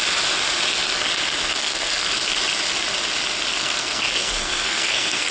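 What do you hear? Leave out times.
Strip steaks sizzling steadily in clarified butter in a cast iron skillet while their fat edges are seared.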